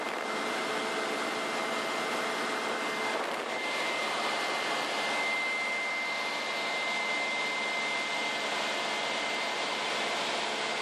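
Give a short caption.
Cabin noise of a single-engine high-wing training aeroplane in flight: the piston engine and propeller running steadily, with a thin steady high whistle over the drone.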